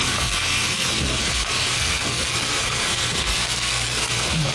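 Flounder fillets frying in butter in a nonstick pan, with a steady sizzle.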